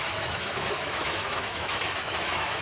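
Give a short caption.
Diesel-hauled meter-gauge commuter train passing close by, its coaches clattering and its wheels clicking over the rail joints.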